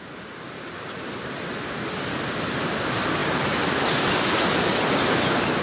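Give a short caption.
Grassland ambience.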